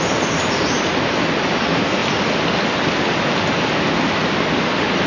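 Fast-flowing stream water rushing over rocks, a steady, even rushing noise. A short click near the end.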